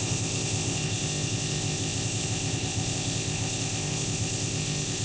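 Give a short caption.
Air compressor running steadily in the machine shop, a constant hiss over a low motor hum. Two faint clicks of small metal parts being handled.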